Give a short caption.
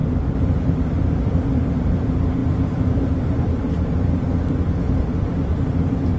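Steady hum of commercial refrigeration compressors running in a rack: a low drone with a steady higher tone, unchanging, with a few faint ticks of tubing being handled.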